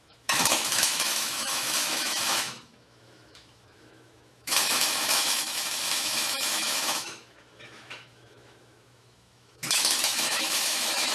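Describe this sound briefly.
Arc welding on a steel frame.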